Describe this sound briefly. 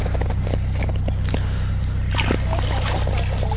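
Cold water sloshing and trickling around a person wading in a hole cut in pond ice, with small splashes as a hand scoops water, over a steady low rumble.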